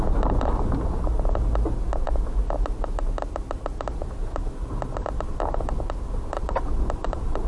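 Tyres rolling slowly over a loose gravel and dirt lane, stones crackling and popping with many irregular sharp clicks, over a low steady rumble of the vehicle, heard from inside the cab.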